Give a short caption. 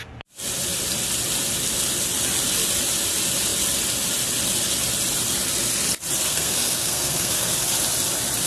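Oven control panel beeping as its buttons are pressed: a quick run of short high beeps.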